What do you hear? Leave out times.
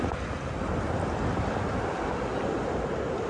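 Steady rumbling noise inside a car cabin driving over beach sand: tyres and engine.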